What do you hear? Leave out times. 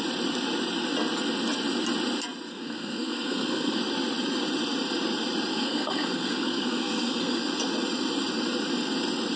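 Coleman two-burner propane camp stove burning steadily under a cast iron skillet, a continuous low rushing noise.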